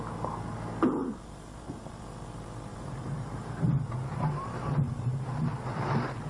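Steady low electrical hum from the sound system. A sharp knock comes about a second in, and there are scattered handling and rustling noises near the microphone.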